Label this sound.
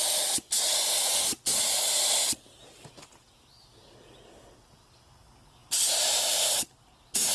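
spray gun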